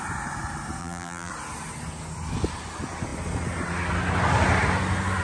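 Highway traffic going by close to the roadside shoulder, a steady rumble with one vehicle swelling past and fading about four and a half seconds in.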